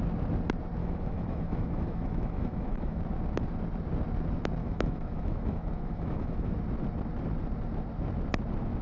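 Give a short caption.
Kawasaki Versys 650 parallel-twin engine running at steady highway speed under a constant rush of wind and road noise.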